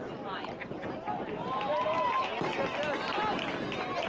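Voices of players and spectators calling and shouting, with one sharp crack about two and a half seconds in: a bat hitting the baseball.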